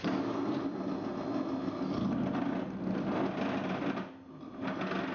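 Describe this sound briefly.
Commercial dough mixer kneading a heavy batch of panettone dough.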